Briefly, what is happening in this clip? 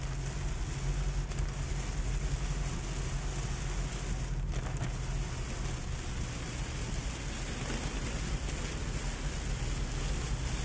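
Heavy rain beating on a car's roof and windshield, heard from inside the cabin, with a steady low hum from the moving car underneath.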